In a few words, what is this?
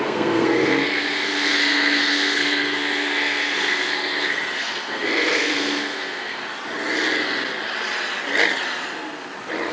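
bulldozer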